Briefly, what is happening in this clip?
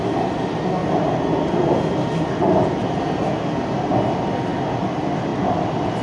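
BTS Skytrain car running along the elevated track, a steady running noise heard from inside the passenger cabin.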